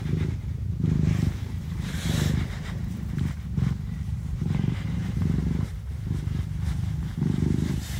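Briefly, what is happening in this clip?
Domestic cat purring contentedly while being stroked.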